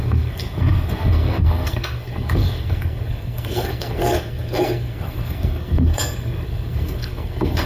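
A person slurping up a mouthful of instant noodles and chewing, in faint, scattered wet mouth sounds. One sharp click about five and a half seconds in.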